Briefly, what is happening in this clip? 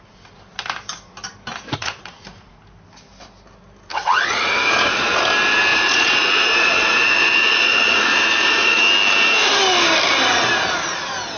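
Electric hand mixer with twin wire beaters beating batter in a stainless steel bowl. A few clicks and knocks come first.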